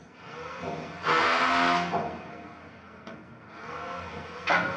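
A small motor spinning up and down a few times. It is loudest for about a second, starting just over a second in.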